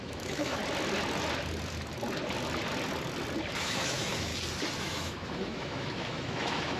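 Steady rush of wind and sea water around a sailing catamaran under way in waves, swelling a little around the middle.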